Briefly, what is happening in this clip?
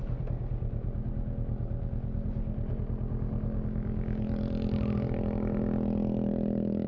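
Kawasaki Versys 650's parallel-twin engine running as the bike rolls slowly along.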